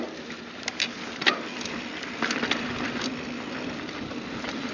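2021 Scott Spark 970 full-suspension mountain bike ridden down a dirt trail: tyres rolling and the bike rattling, with several sharp knocks over bumps and a steady hum underneath.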